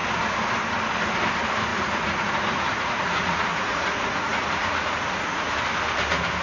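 HO scale model freight train running on the layout: a steady rolling hiss of wheels on track, with a few faint clicks near the end.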